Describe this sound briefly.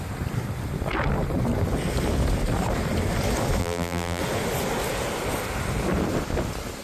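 Ocean surf washing up the beach, with wind buffeting the microphone.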